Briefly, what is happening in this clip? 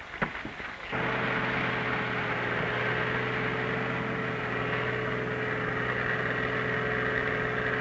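Red two-row mechanical corn picker and its engine running steadily while harvesting standing corn.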